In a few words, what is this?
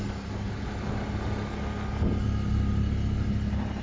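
ATV engine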